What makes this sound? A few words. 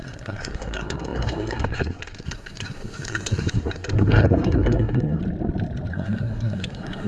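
diver bubbles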